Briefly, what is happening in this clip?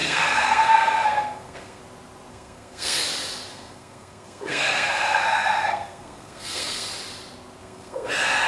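A man breathing forcefully in a steady rhythm. Long, loud breaths alternate with shorter, quieter ones, about eight cycles in all.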